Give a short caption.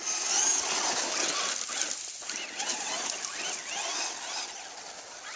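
Remote-control car's motor whining, its pitch rising and falling with the throttle.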